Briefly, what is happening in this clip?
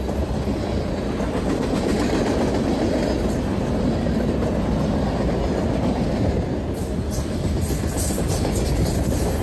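Freight cars of a long mixed freight train (tank cars, covered hoppers, centerbeam flatcars) rolling past.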